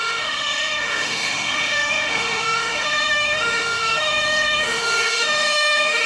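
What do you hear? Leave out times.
German two-tone emergency sirens (Martinshorn) sounding together, several alternating high-low horns overlapping out of step.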